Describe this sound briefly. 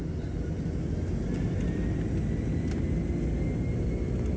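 Boeing 757 turbofan engines heard from inside the cabin, spooling up for takeoff in a turn-and-burn departure, with thrust applied as the jet turns onto the runway.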